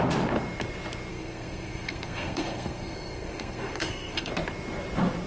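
Handling noise: a short rustle about a third of half a second in, then scattered light clicks and knocks, over a faint steady high-pitched tone.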